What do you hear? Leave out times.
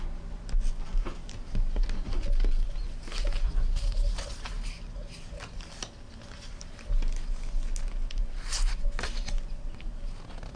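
Stiff paper calendar cards being leafed through and handled by hand: irregular short rustles and light taps.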